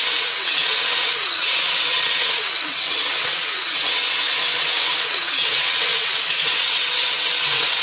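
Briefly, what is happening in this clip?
Angle grinder with a thin cutoff disc, mounted on a homemade sliding rig, cutting into a steel plate: a steady grinding noise with a high motor whine.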